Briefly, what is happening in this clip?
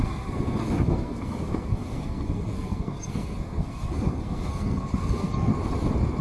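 Kubota M6040SU tractor's diesel engine running steadily as it pulls a round straw baler, with wind buffeting the microphone.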